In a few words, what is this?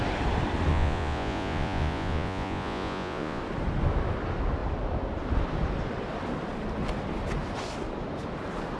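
wind and river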